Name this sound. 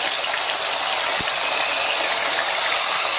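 sizzling sauce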